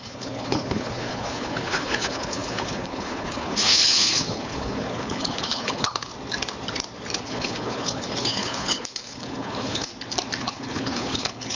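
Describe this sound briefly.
A raccoon's claws clicking and tapping on the hard floor and on the camera as it pads about and pokes at it up close: many light clicks and clinks, over a steady low hum.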